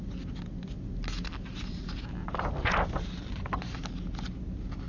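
A page of a large picture book being turned: soft paper rustling, then one louder swish of the page a little under three seconds in.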